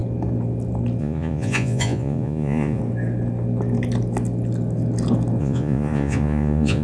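A person chewing food, with a few sharp clicks about one and a half seconds in, over a steady low hum.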